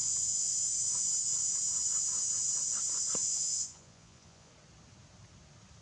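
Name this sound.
insect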